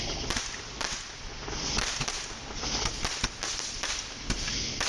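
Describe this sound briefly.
A small consumer firework giving off about a dozen sharp cracks at irregular intervals over a steady hiss of burning.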